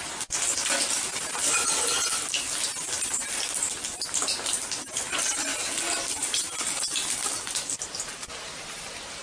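Vegetable kebabs deep-frying in hot oil on a low flame: steady sizzling with dense crackling, which turns quieter about eight seconds in.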